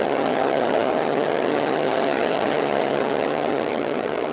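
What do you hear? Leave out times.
Passenger train's coaches rolling past along an underground station platform.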